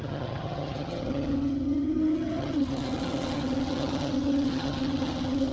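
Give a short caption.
Suzuki GSR600 inline-four engine accelerating hard through the gears. Its pitch climbs steadily.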